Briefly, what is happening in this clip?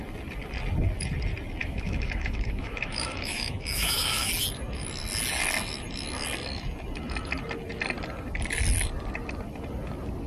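Spinning reel being cranked in several short bursts with pauses between, winding braided line onto the spool, with a couple of dull knocks from handling the rod.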